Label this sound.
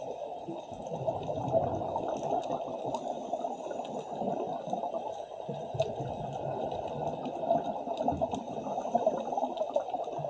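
air bubbles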